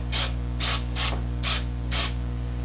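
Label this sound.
spray bottle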